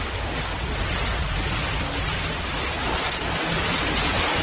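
Seaside outdoor ambience: a steady low rumble under a faint hiss, with two short clusters of very high, thin chirps, about two seconds in and again just past three seconds.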